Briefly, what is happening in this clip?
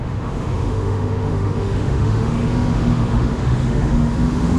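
Busy city street.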